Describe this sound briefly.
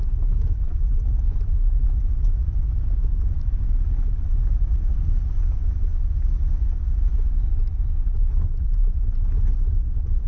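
Jeep Wrangler Rubicon driving along a rocky gravel trail: a steady low rumble of engine and tyres on gravel, with some wind on the microphone.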